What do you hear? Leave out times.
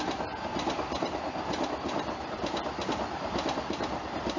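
Electric high-speed train set (Train 18 / Vande Bharat Express) sounding two horn blasts.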